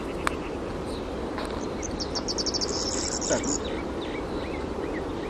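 Outdoor ambience: a steady low rumble with small birds chirping. About two seconds in there is a quick high trill, then a few short falling chirps.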